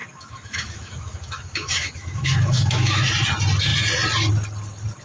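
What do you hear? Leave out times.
Metal spoon scraping and stirring through thick boiling chocolate rice porridge in an aluminium pan, in several long strokes.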